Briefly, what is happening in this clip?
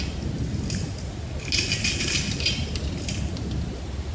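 Coarse sand grains rattling and sliding in a metal soil sieve as it is tipped to pour them out, a gritty crackle in two spells.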